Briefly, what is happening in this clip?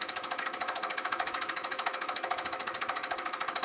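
Sankyo Dualux 1000 8mm movie projector running steadily: the rapid mechanical clatter of the film transport with a motor and fan whir.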